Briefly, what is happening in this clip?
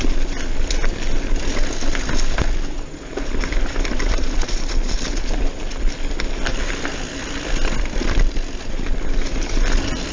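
Mountain bike rolling along a dirt singletrack trail: a steady rush of tyres on dirt and leaves, with frequent small clicks and rattles from the bike over bumps.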